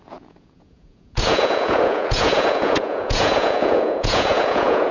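Norinco M305 semi-automatic rifle in .308 Win firing shots about a second apart, starting about one and a half seconds in. Each shot is loud, with a long echoing tail that carries into the next.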